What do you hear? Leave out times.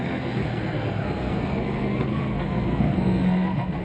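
Lotus Esprit V8 race car's engine from inside the cockpit at racing speed, revving up through the gears in repeated steps.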